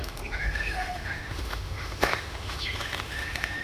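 Birds chirping and twittering against a low outdoor rumble, with a single sharp knock or step about two seconds in.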